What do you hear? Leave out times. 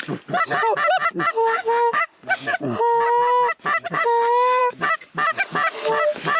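Goose calls worked hard to bring in a flock of lesser Canada geese: fast runs of clucks in bursts with short pauses between.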